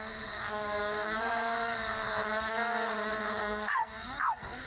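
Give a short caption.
MJX Bugs 3 quadcopter's brushless motors and propellers whining, growing louder as it flies in close overhead, the pitch wavering with throttle.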